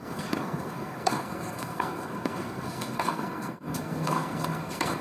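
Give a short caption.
Tennis ball being hit back and forth with rackets.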